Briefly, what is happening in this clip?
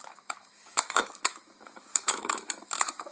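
A Cardigan Welsh Corgi puppy pawing and mouthing a plastic ring-track cat toy: irregular bursts of scratching, clicking and crinkling, with short pauses between.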